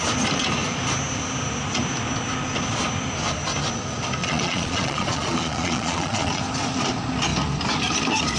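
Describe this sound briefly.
Caterpillar 320 excavator's diesel engine running as its log grapple works the logs, with a steady high whine and scattered knocks and cracks of wood and bark.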